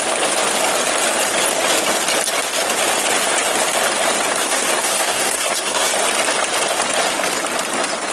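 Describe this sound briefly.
Tractor-drawn reaper-binder at work cutting and binding a cereal crop: a steady, fast mechanical clatter of the binder's moving parts over the tractor engine running.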